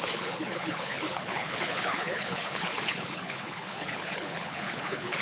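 Indistinct distant chatter of voices in a steady outdoor background, with a few light clicks.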